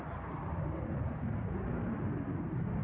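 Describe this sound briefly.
F-16 fighter jet making a loud pass.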